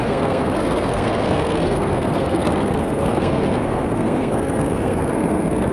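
Wind blowing across the microphone: a steady, loud rushing noise without breaks.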